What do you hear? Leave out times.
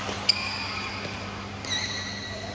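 Badminton rally in an indoor hall.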